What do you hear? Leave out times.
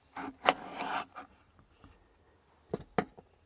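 Kitchen knife cutting tomatoes and zucchini on a wooden cutting board.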